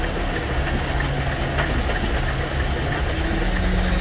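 Heavy rain beating on a car's roof and windshield, heard from inside the cabin as a steady hiss, over the low, steady hum of the car's engine.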